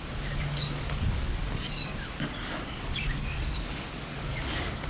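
Birds chirping and whistling in short scattered calls over a quiet outdoor background, with a couple of faint knocks.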